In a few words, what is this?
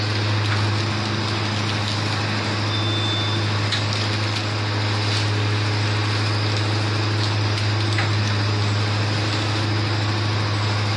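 filling machine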